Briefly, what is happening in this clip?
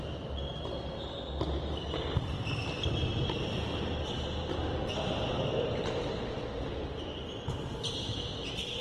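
Futsal ball being kicked and bouncing on a hard indoor court, a few sharp knocks against a steady reverberant background of players moving in a large hall.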